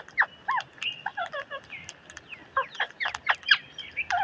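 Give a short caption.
Rose-ringed parakeets feeding on rice grains on concrete: many sharp clicks from their beaks pecking the hard surface, with short falling chirps from the flock now and then.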